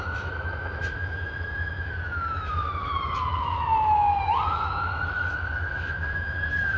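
A siren wailing, its pitch jumping up quickly, holding, then sliding slowly down, twice in a cycle about five seconds long, over a steady low rumble.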